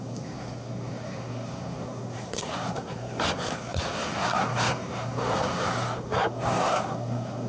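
A low steady hum, broken by two sharp clicks about a second and a half apart, with several soft rustling sounds after them.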